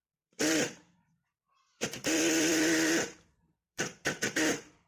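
Electric air-horn compressor motor running each time the supply wire is touched to it: a brief burst, then a steady whine for about a second, then several quick stop-start bursts. The owner says it spins but doesn't build as much air pressure as it should, so the horn sounds weak.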